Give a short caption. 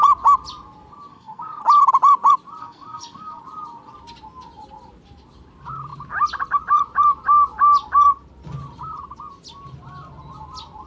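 Zebra doves (perkutut) cooing in bouts of quick, repeated notes.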